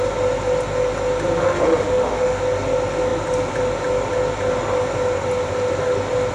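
Steady machine hum with one constant mid-pitched tone over a hiss. A brief, slightly louder sound about two seconds in.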